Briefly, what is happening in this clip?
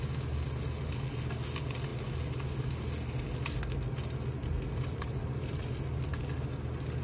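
Kimchi dumplings sizzling and crackling in oil in a nonstick frying pan, with a steady low hum from the induction cooktop underneath.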